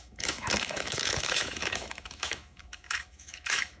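Clear plastic shrink-wrap crinkling and crackling as it is peeled off two plastic cases of lead refills, thinning out to a few light plastic clicks as the cases are handled, the sharpest click near the end.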